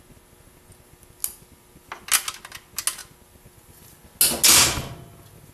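A few light clicks and taps from handling tools or parts, then a louder clunk about four and a half seconds in as something is set down.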